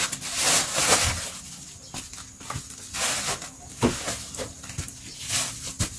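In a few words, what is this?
plastic sack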